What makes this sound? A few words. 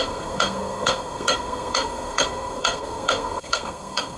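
metronome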